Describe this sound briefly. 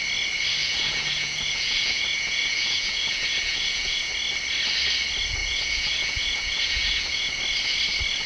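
Steady chorus of night-singing crickets and other insects: several high trills layered on one another, one of them pulsing in an even, regular beat. Faint low rumbles come in during the later part.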